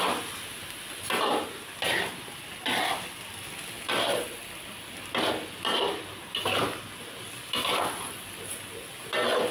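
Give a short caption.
Metal spatula scraping and knocking against a steel wok during a stir-fry of snow peas and shrimp, over a steady low sizzle.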